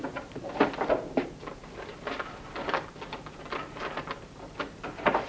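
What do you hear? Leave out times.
Photographs and papers rustling and shuffling as they are sorted in a cardboard box.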